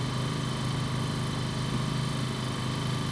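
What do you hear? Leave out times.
An engine idling steadily: a low, even drone that holds the same pitch and level throughout.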